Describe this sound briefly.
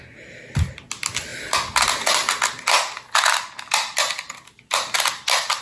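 A Qiyi Clock puzzle being worked quickly in the hands. There are two soft thumps.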